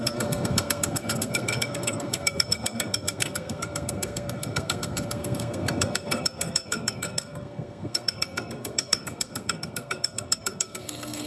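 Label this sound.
machinery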